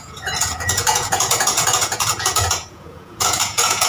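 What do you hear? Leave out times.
Wire hand whisk beating a runny mix of yogurt, condensed milk and oil in a ceramic bowl: a fast, busy rattle of wire against the bowl.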